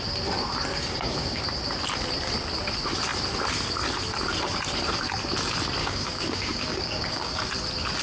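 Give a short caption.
Insects droning steadily at one high pitch, with many short sharp clicks and smacks from hands tearing at and mouth chewing roasted pork skin.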